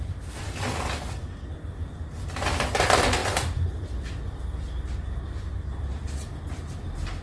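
Woven plastic flour sacks rustling as they are slit open and handled, in a few short bursts, the loudest about two and a half seconds in, with a few small clicks over a low hum.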